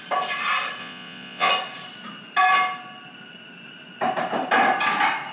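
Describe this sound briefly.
Kitchenware played as percussion: an irregular run of taps and clanks, some in quick pairs, several ringing briefly with a metallic pitch.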